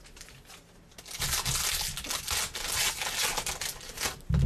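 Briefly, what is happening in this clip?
Foil wrappers of trading-card packs being torn open and crinkled by hand, in two spells of tearing and rustling.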